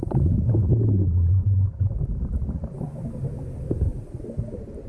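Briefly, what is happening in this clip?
Scuba diver breathing through a regulator, picked up underwater by the camera.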